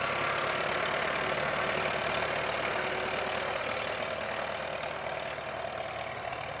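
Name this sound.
tractor engine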